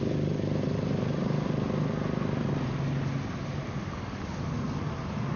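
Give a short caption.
Airbus A350's Rolls-Royce Trent XWB jet engines during the landing roll on a wet runway.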